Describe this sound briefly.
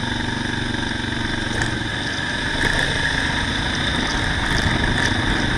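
Motorcycle engine running steadily while the bike rides along, heard from a camera mounted on the moving motorcycle.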